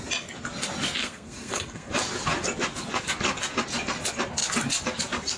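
Close-miked eating sounds: chewing and lip smacking on a thin pancake wrap with raw vegetables, heard as a stream of sharp, wet clicks and crunches, several a second.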